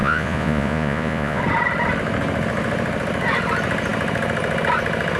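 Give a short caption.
Two-wheel hand tractor engine running steadily under load as it pulls a bladed tilling implement through wet paddy mud.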